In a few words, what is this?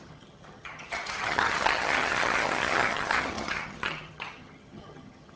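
audience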